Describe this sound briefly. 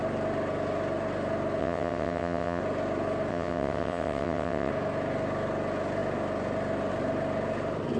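Walk-behind gas lawnmower's small engine running steadily on its first start of the season.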